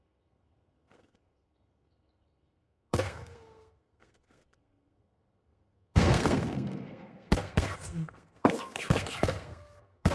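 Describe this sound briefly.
Gunshots in an edited film gunfight. Single shots each ring out with an echoing tail.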